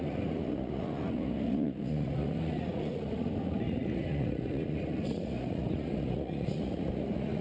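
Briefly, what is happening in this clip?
Motocross bike engine revving hard heard from on board, its pitch climbing in several rising sweeps as the rider accelerates and dropping back as he shuts off between them.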